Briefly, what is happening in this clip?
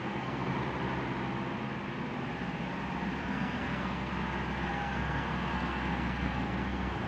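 Komatsu PC75UU-3C compact excavator's diesel engine running steadily while the boom and arm are worked.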